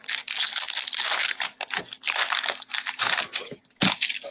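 Upper Deck Series 1 hockey card pack wrapper being torn open and crinkled by hand, in quick rustling bursts, with a sharp click about four seconds in.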